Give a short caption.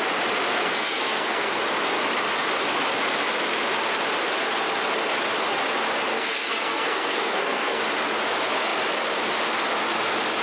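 R160 subway train pulling into the station.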